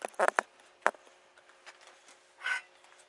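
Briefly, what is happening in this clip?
A new sheet-metal squirrel-cage blower wheel being worked by hand into an HVAC blower housing: light metallic clattering and scraping of the thin blades against the housing, in three spells with short pauses between them.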